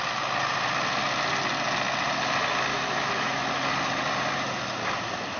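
Belarus MTZ tractor's diesel engine running steadily under load as it pulls a mounted reversible plough past close by, its low steady note fading about five seconds in as it moves away.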